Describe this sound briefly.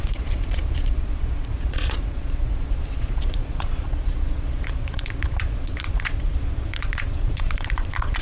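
Gloved hands prying and lifting a swollen lithium-ion laptop battery pack out of its bay: scattered clicks and plastic crinkling in short clusters, over a faint steady hum.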